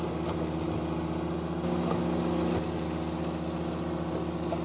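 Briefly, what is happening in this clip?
John Deere 1025R compact tractor's three-cylinder diesel running at a steady speed while it drives a PTO flail mower.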